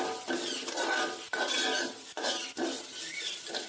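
A metal spoon stirring and scraping onions and spice powders around a hot metal pan, about two strokes a second, each stroke making the pan ring briefly, with the oil sizzling underneath.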